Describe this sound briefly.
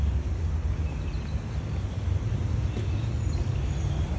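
Woodland ambience: scattered faint bird chirps over a steady low rumble.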